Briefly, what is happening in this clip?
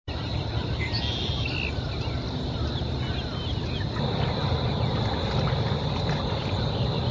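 Marsh ambience: insects chirring in a steady high drone over a low background rumble.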